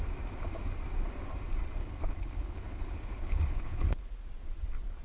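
Dual-sport motorcycle riding over loose gravel and rock, its engine and tyres heard under a heavy rumble of wind on the camera microphone. A single sharp knock about four seconds in.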